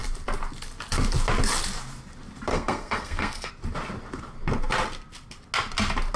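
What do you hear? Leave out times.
Hockey card pack wrappers crinkling and tearing as the packs are handled and ripped open, in irregular crackles and rips, with some knocks from the metal tin being handled.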